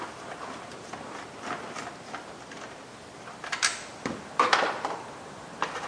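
Screwdriver backing out the small screws of a power window switch, with plastic clicks and knocks from the switch and door trim panel being handled. The clicks come sharper and louder from about three and a half seconds in.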